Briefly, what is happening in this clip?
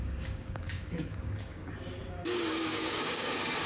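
A hair dryer blowing at a salon. A quiet low hum with a few faint clicks.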